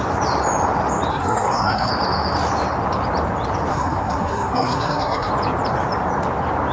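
Steady rush of river water flowing, with small birds chirping high above it and a short rapid trill of notes about four and a half seconds in.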